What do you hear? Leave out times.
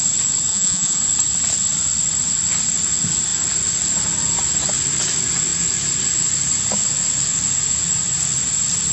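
Steady outdoor background of a low rumble and a thin, steady high tone.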